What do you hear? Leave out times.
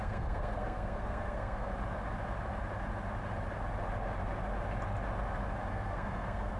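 Locomotive approaching slowly in the distance: a steady low rumble with a hiss over it, and no distinct beats.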